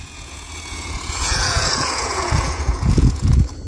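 Electric RC car, a stretched Traxxas Bandit on a 4S battery, driving back in: its motor whine falls in pitch as it slows, over a rising hiss. A few low rumbles come near the end.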